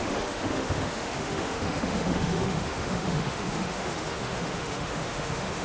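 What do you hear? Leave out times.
Steady rain falling.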